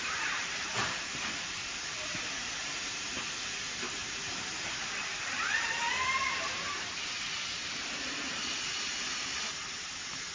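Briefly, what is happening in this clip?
Steady hiss of an automated car-body assembly line.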